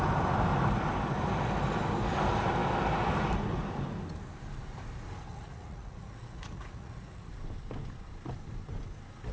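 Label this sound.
motor vehicle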